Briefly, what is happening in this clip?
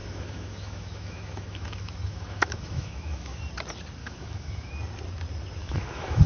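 Handling noises from a metal detector and its search coil being set on the ground.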